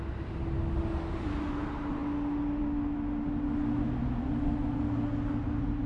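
Violin and flute playing improvised long, held notes; one sustained note steps down a little about one and a half seconds in. A steady low rumble lies underneath.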